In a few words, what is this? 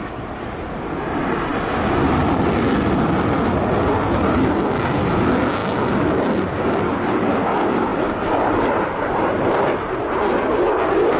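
jet engine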